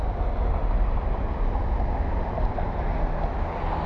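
Jet engines of a UPS Boeing 757 freighter on its departure: a steady jet noise with a deep rumble, growing a little louder with a low hum coming in near the end.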